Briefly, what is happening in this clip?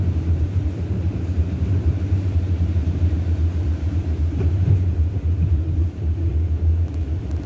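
Ride noise inside a moving 71-623-02 low-floor tram.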